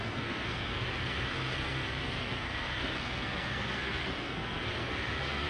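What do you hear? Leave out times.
Paramotor engine and propeller running steadily in flight, a continuous drone mixed with rushing air noise, with a faint wavering whine above it.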